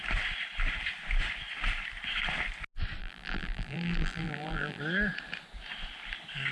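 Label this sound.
footsteps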